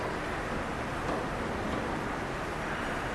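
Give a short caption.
Steady, even low drone of a car ferry's machinery, its engines and ventilation, heard inside the enclosed car deck.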